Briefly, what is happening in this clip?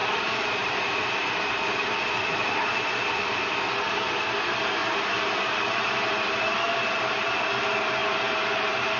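Jug blender of a blender and food processor combo running steadily with a high whine as it purées roasted vegetables in hot stock into soup.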